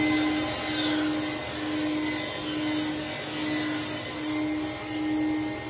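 Table saw running steadily while a board is fed through a zero-clearance 45-degree ripping jig, the blade cutting a bevel rip along its length.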